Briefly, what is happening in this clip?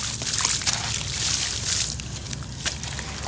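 Dry sand-cement lumps crumbled by hand into a shallow puddle of water: gritty crumbling with the crumbs splashing and sloshing in the water.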